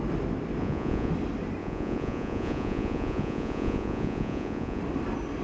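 An R160 subway train running along the track: a steady noise of wheels on rail and car motion.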